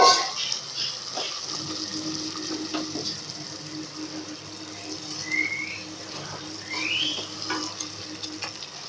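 Spice masala frying in oil in an aluminium pot, a steady sizzle, with a sharp knock just after the start and a wooden spoon stirring near the end. The masala is being fried until its raw taste cooks out.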